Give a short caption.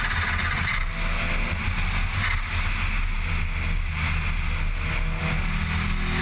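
Car engine pulling hard from a standstill, its pitch climbing through the gears.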